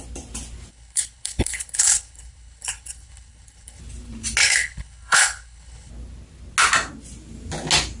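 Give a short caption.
A pointed tool scratching and crumbling pressed eyeshadow in a plastic compact, a fast run of small scratchy ticks.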